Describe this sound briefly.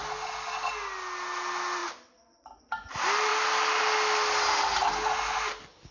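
Bosch GSB 180-LI 18 V cordless drill drilling through an aluminium section.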